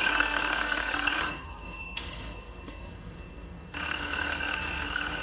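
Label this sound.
telephone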